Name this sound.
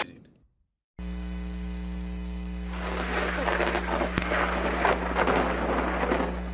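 thunder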